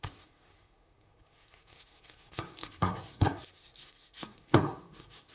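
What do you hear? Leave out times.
Sushi rolled by hand in a cling-film-wrapped bamboo mat: the plastic crinkles and the slats rustle and click.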